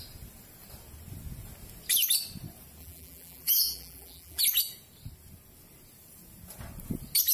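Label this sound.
lovebird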